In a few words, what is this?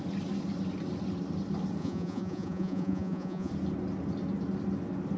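wok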